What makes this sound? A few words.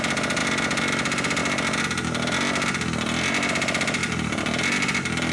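moped engine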